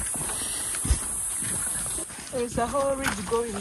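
Footsteps walking on a soft, sandy path, with scattered small knocks and one low thump about a second in; quiet voices start past halfway.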